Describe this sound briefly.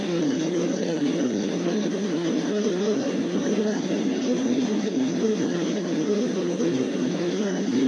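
Van's RV-12's Rotax 912 flat-four engine and propeller at full power through the takeoff roll, lift-off and climb, heard from inside the cockpit as a loud, steady drone.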